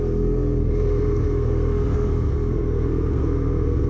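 Ski-Doo Summit 850's two-stroke twin engine running at steady revs as the snowmobile rides through deep powder.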